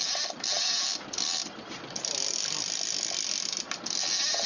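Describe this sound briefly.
Shimano Moocher Plus single-action mooching reel's clicker ratcheting rapidly and steadily as the spool turns with a hooked fish on the line.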